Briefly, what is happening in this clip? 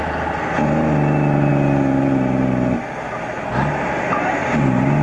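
Diesel engine of a loaded logging truck pulling hard as it approaches.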